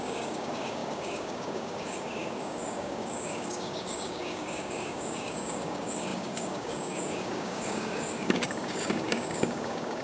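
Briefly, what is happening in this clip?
Woodland insects chirping: a steady high pulsing chirp and a lower, faster chirping over a faint outdoor hiss. Late on come a few soft clicks.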